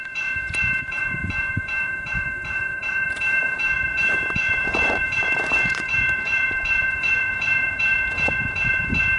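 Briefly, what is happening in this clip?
Level-crossing warning bell ringing steadily in even, rapid strokes.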